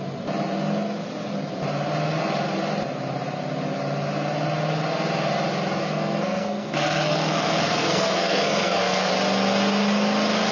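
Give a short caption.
Ford Mustang GT's 4.6-litre V8 running under load on a chassis dyno for a power run.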